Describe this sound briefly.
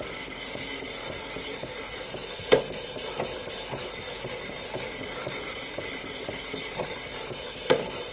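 Knife edge being stroked back and forth against an abrasive in a guided sharpening system, a steady quiet rasp while a micro-bevel of about 20 degrees is formed.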